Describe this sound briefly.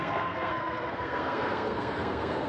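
Jet airliner engines running loud and steady on the runway, with a faint high whine that slowly falls in pitch.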